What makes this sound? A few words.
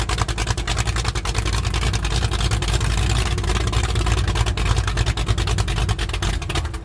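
boat engine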